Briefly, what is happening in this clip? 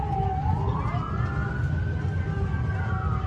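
A siren wailing in a slow, regular cycle. Its pitch climbs quickly.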